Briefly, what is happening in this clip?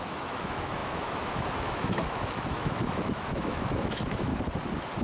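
Steady rushing outdoor noise of wind on the microphone and flowing river water, with a few faint clicks.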